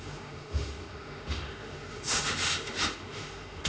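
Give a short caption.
Kitchen knife chopping tomatoes on a wooden chopping board.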